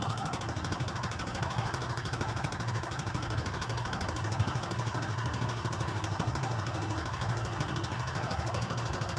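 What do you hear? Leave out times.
Engine of a wooden motorized river boat running steadily, with a fast, even knocking beat.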